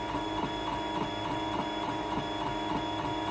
Sound effects > Other mechanisms, engines, machines
PLA 3d Printer by TamOcello - monoprice ultimate 3 (printer) - pixel 9 pro xl (recorder)
Uploading on behalf of TamOcello. A monoprice ultimate 3 printing one layer. Recorded with a Pixel 9 pro Xl, google recorder app, placed on-top of the printer. You don't have to credit, but if you do, please include : PLA 3d Printer by TamOcello.
3d-printer, Indoor, Ontop, phone-recording, Pixel9, Pixel-9-pro-xl, PLA, Single-layer, TamOcello